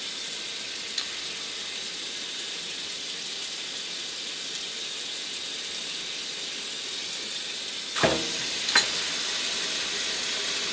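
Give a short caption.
Kitchen tap running into a sink while dishes are washed: a steady water hiss.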